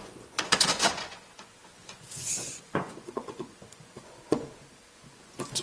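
Scattered clicks and knocks of a power cord and plug being handled and plugged in, with a brief hiss about two seconds in. No motor hum: the motor does not start.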